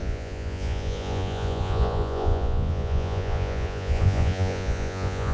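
Small waves breaking and washing up the beach, swelling about one and a half to two and a half seconds in, with wind buffeting the microphone.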